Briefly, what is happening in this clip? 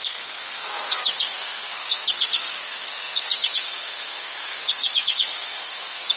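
Insect chorus: a steady high-pitched buzz with a fast run of ticking chirps.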